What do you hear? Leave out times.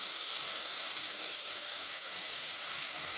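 Water poured from a jug into a hot aluminium pressure cooker of fried rice and lentils, a loud steady hiss and sizzle as the water hits the hot pot.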